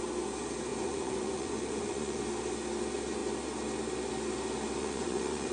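Small metal lathe running steadily, its motor and gearing giving an even drone, as the tool takes a light turning cut to bring down the diameter of a small spigot.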